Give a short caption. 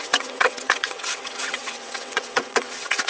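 Fabric being smoothed and rolled onto a flat cardboard board: rustling and scraping of cloth.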